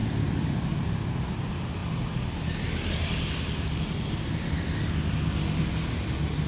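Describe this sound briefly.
Road traffic, mostly motorcycles and scooters, passing close by with the engines rising and falling.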